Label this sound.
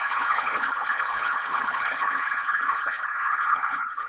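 stream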